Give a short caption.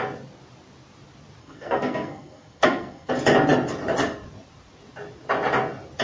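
Irregular bursts of knocks, clicks and scrapes from someone handling things out of view, in about six clusters.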